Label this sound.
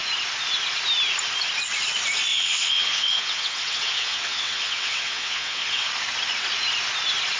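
birds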